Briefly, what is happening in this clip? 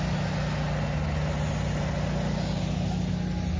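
Food trailer's generator running steadily, a constant low engine hum.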